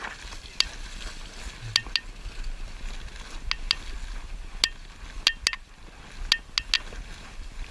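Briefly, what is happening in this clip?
Mountain bike riding down a dirt singletrack: a low rumble of tyres on dirt, broken by irregular sharp clicks and knocks as the bike and camera jolt over bumps.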